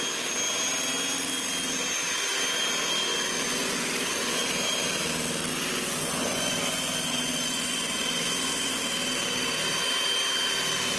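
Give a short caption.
A small electric kitchen appliance motor running steadily for the whole time, with a constant high-pitched whine over a whirring noise.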